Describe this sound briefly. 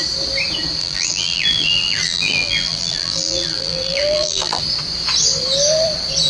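Forest ambience: insects keep up a steady, high-pitched drone while birds call.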